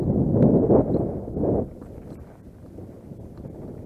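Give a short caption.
Downhill mountain bike rattling and clattering over a rocky, stony trail: tyres on loose stones and the bike knocking over the rough ground. The noise comes in uneven surges, louder and quieter, with occasional sharp clacks.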